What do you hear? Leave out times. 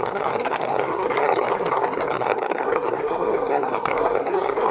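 Steady rush of wind noise with road noise beneath, unchanging throughout, as heard at speed on a moving bicycle.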